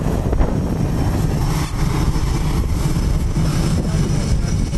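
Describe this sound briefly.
F/A-18 Hornet's twin jet engines running as the fighter taxis and turns on the carrier flight deck.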